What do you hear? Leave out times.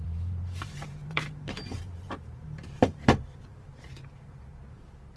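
Hands handling a black vinyl sheet and a small plywood block on a cutting mat: light rustling and several sharp knocks and clicks.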